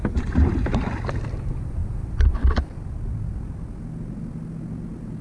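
Knocks and clunks in a kayak as a magnet-fishing magnet and its rope are handled and thrown back into the river, the loudest thud about two seconds in. After that, only a low steady noise.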